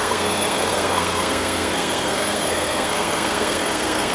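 Steady hiss of the aircraft's intercom/radio audio feed with a few thin steady tones, and the Citabria's engine only faintly heard as a low hum beneath it.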